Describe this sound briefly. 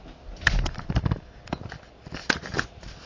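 Handling noise on a webcam: an irregular run of sharp clicks, knocks and rustles as the camera is moved and adjusted.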